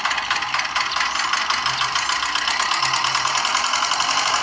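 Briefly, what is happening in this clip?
Miniature model single-cylinder engine running steadily, driving a belt-driven mini water pump, with a rapid, even clatter.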